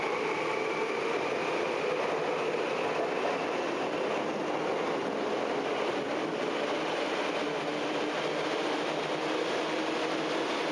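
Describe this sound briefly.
Tokyu 8590 series motor car heard from inside while running in a subway tunnel.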